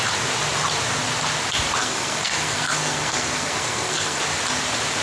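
Close mouth sounds of a man chewing a mouthful of raw beef koi with fresh leaves: soft, irregular wet clicks and smacks, a few a second, over a low steady hum.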